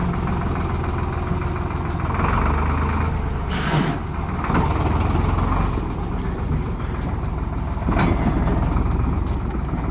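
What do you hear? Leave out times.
Engine of a wheeled snow-clearing tractor with a front blade, running steadily as it pushes through snow.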